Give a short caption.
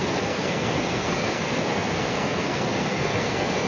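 River in spate rushing over rocks through rapids: a steady, unbroken rush of water.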